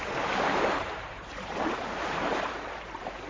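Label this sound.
ocean waves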